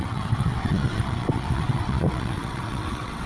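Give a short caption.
Diesel engine of a 5-ton cabover dump truck running as it drives slowly over a rough dirt track, a steady low rumble with a few dull knocks from the truck as it rides the bumps.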